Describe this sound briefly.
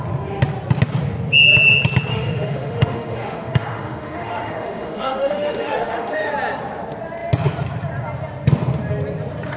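A volleyball being struck again and again in a rally, sharp slaps echoing around a large indoor hall, over players' calls and chatter.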